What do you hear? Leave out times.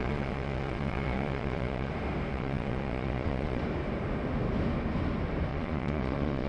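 Madrid Metro Line 10 train running.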